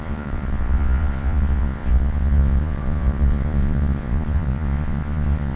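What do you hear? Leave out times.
Steady low outdoor background rumble with no distinct knocks or clunks.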